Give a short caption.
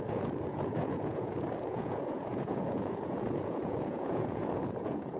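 Steady rumble of road and wind noise from a vehicle driving along a highway.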